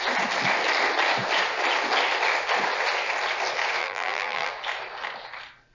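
Audience clapping, a dense spread of many hands that starts at once and dies away just before the end.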